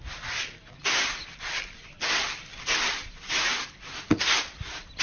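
Wheat being winnowed in a metal winnowing tray: the grain hisses and rattles each time it is tossed and caught, in a steady rhythm of one to two tosses a second, to clean it of husk and dust. A couple of sharp knocks come in the second half.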